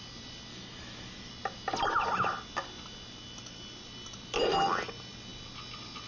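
Steady electrical hum from an old Mac computer and its monitor, with faint high tones. Two short bursts of pitched sound break in, about one and a half seconds in and again about four and a half seconds in, as Kid Pix Deluxe 3 loads and its name screen comes up.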